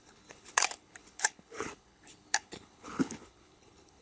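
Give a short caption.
Mora Black bushcraft knife shaving and cutting into a wooden stick.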